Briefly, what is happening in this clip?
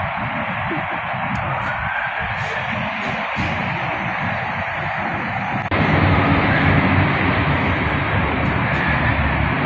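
Steady outdoor background noise.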